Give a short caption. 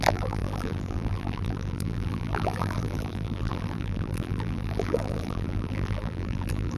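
Steady low wind rumble on the microphone.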